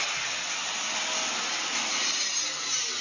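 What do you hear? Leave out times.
Angle grinder with a cutting disc running under load, its pitch wavering as the disc bites into the work.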